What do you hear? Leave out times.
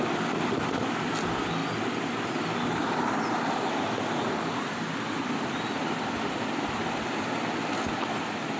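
Steady rushing background noise, with a few sharp knocks and taps from handling a cardboard smartphone box as its lid is slid off.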